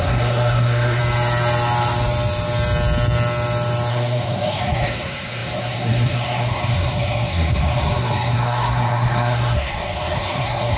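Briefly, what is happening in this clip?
Corded electric pet hair clippers running with a steady buzzing hum while cutting a dog's coat.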